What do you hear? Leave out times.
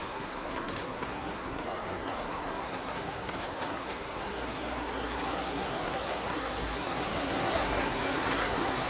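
Steady rain falling on a street, with scattered drip ticks.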